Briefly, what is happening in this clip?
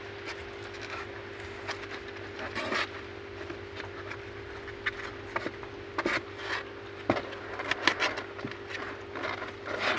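Kittens' paws and claws scuffing and scratching on the cardboard of a box and rustling crumpled paper.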